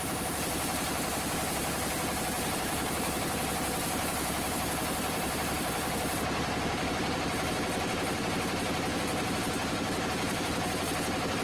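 Band sawmill running steadily as its blade cuts through a teak log: a continuous engine drone under a high hiss.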